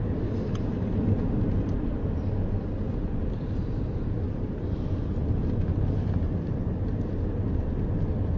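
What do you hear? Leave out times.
Steady road and engine noise inside a moving car's cabin, a low even rumble of tyres and engine at city speed.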